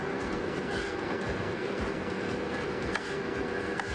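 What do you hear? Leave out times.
Air fryer fan running with a steady hum, while a chef's knife slicing cucumber into strips taps sharply on a wooden chopping board a few times.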